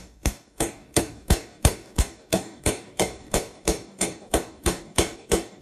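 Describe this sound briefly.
Hammer tapping a tube on the inner race of a new rear bearing, driving it onto the rotor shaft of a Bosch alternator.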